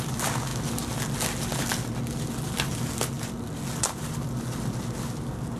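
Clear plastic packaging bag crinkling and crackling in irregular bursts as an orange 3D-printed blaster part is unwrapped by hand, over a steady low hum.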